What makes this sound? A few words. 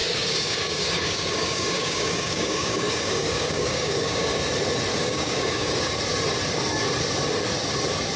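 sizzling oil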